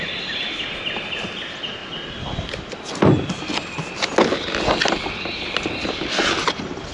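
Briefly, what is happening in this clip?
A cardboard product box being handled and opened on a table: scattered taps, scrapes and knocks from the box and its lid.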